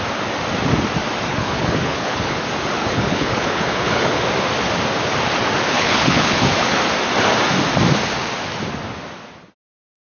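Ocean surf: a steady rush of breaking, churning waves with heavier surges every second or so, fading out near the end.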